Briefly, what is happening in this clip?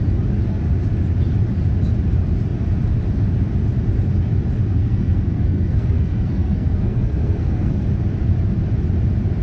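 Steady cabin noise of a Boeing 787-9 airliner in flight, heard inside the cabin: an even, low rumble of engine and airflow noise with no change in level.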